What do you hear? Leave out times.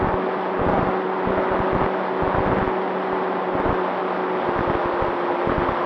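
Great Planes PT-19 model airplane's motor and propeller heard from a wing-mounted camera in flight: a steady hum under heavy wind rush on the microphone.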